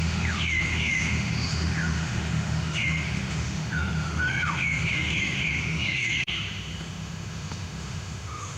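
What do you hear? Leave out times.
Birds calling in the forest canopy: many short, falling chirps, repeated over and over, over a faint low hum.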